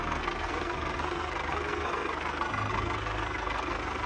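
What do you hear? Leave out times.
Tractor engine running steadily with a low, fast chugging knock.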